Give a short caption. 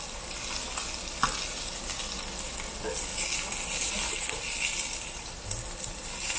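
Thick slab of pork belly (samgyeopsal) sizzling and spitting fat on a slotted grill plate over charcoal.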